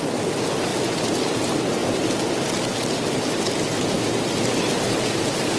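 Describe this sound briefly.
Steady, even rushing noise with faint scattered ticks and no distinct events.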